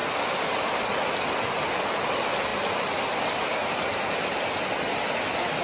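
Steady rush of flowing river water, an even noise with no breaks.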